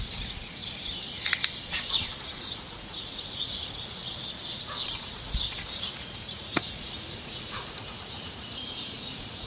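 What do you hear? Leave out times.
Squirrel chattering in quick runs of short, high calls.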